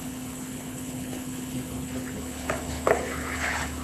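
Workshop room tone: a steady low hum, with a deeper rumble joining about two seconds in and two short clicks about three seconds in.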